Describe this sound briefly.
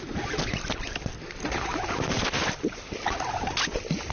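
Handling noise from a baitcasting rod and reel.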